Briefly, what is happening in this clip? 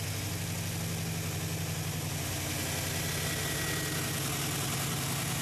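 A 1994 Camaro Z28's LT1 5.7-litre (350 ci) V8, with about 150,000 miles on it, idling steadily.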